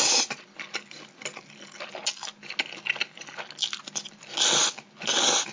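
Bibim-myeon noodles slurped from a bowl and chewed: one long slurp right at the start and two more close together near the end, with soft wet chewing in between.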